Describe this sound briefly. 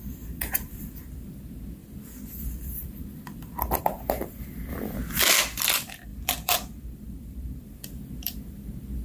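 A small metal airgun-pellet tin being handled and turned over in the hand, making scattered scrapes and clicks.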